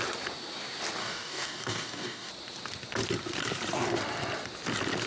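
Handling noise of a camera being moved and set down on a tarp and mosquito net in a tree cot shelter: scattered knocks and fabric rustling. The sharpest knock comes at the very start, and a cluster of knocks follows about three seconds in.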